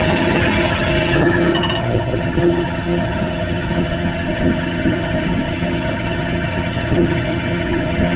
hagen, replacement train - old school train toilet
sound of a toilet cabin in an older IC train. it discharges directly into the trackbed, newer trains have closed tanks.
Deutschland, 29 November 2010